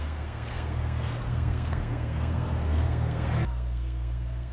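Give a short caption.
Steady low rumble of outdoor street noise.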